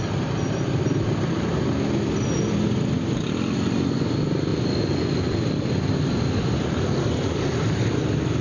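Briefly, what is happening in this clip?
Motorcycle engine running steadily in slow, congested road traffic, mixed with the rumble of the surrounding cars and motorcycles.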